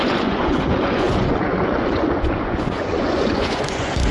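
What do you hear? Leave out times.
Shallow river current rushing steadily over rocks and around a wader's legs.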